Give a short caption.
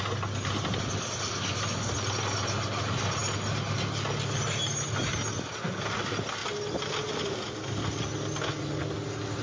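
Heavy diesel truck and machinery engines running steadily.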